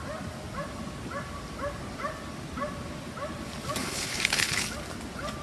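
A dog barking in the distance, short yaps repeated about twice a second, pausing briefly before one more near the end. About three and a half seconds in comes a brief rustle.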